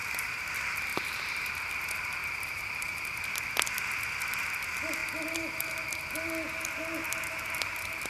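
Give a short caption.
An owl hooting in two runs of short, low hoots, over a steady chorus of crickets and the sharp pops and crackle of a campfire.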